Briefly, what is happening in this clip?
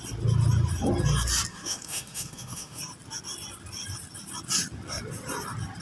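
Pencil writing on paper on a clipboard: faint, short scratching strokes as letters and numbers are written.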